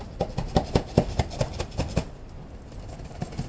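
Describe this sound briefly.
Small kitchen handling noises from containers and utensils: a few sharp clicks.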